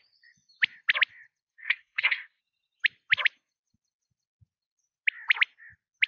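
Male common quail calling its three-note 'wet-my-lips' phrase: one sharp note, then a quick pair. The phrase repeats about once a second, with a pause of a second and a half midway.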